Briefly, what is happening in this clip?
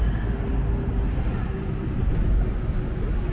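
City street ambience: a steady low rumble of traffic.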